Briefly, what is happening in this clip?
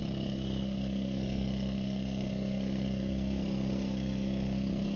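Electric angle grinder with a flap disc running at steady speed, grinding rust and paint off steel.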